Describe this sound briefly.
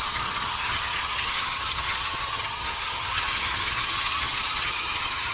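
Battery-powered Fisher-Price GeoTrax toy train running along plastic track: a steady whir from its small electric motor and gears, broken by a few sharp clicks.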